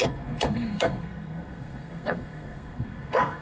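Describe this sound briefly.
Scattered sharp metallic clicks and clinks, about a dozen at uneven intervals, some with a brief ring. They come from a hand and tool working at the belt pulley and fittings on a stump grinder's engine shaft.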